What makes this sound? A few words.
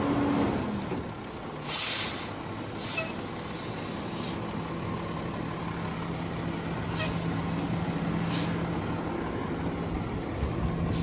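garbage truck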